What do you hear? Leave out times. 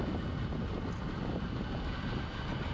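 A boat's motor running steadily, with wind buffeting the microphone.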